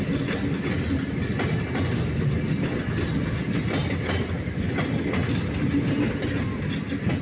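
Electric commuter train running past, its wheels clattering over rail joints in an uneven run of clicks over a steady rumble.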